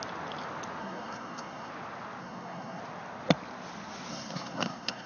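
A golf club strikes bunker sand in one sharp thud about three seconds in, a bunker shot that blasts the ball out with a spray of sand; a few fainter ticks follow a second later over a steady background hiss.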